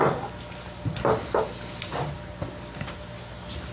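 Tasting glasses knocking on a bar top: a sharp knock right at the start, then two more close together about a second later and a fainter one after.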